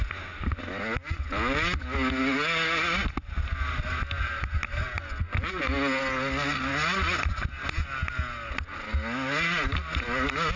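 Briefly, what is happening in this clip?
Yamaha YZ125 two-stroke motocross engine revving up and down repeatedly as the bike is ridden around the track, with wind buffeting the helmet-mounted microphone.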